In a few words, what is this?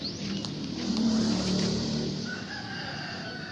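rooster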